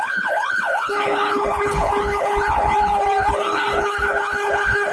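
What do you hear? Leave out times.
Ambulance siren wailing on the responding vehicle, each cycle rising quickly, holding briefly.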